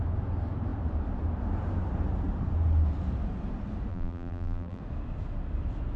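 Street traffic with a motor vehicle passing close by: a low rumble swells to a peak about two and a half seconds in and then eases, over a steady wash of road noise.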